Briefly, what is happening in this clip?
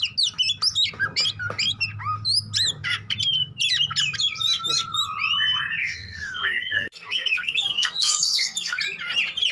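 Oriental magpie-robin singing a fast, nearly unbroken stream of varied whistled and chirped notes.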